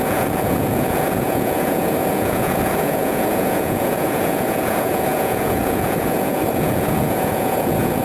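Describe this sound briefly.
Skyhunter 1.8 m RC plane's electric motor and propeller whining steadily in flight, with rushing wind noise on the onboard camera.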